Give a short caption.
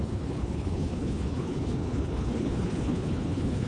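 Ocean surf breaking and washing up over wet sand in a steady wash, with wind rumbling on the microphone.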